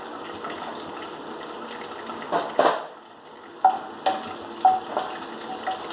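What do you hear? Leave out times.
Curry leaves sizzling steadily in hot oil in a nonstick kadai.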